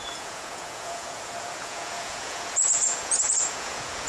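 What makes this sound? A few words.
outdoor ambience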